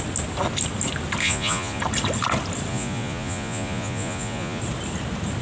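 Small splashes and plops at the water's surface, a run of light ticks ending in one sharper plop about two seconds in, then only still water.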